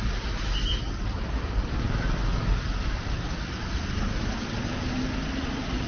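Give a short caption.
City street traffic: a steady rumble of passing cars and buses.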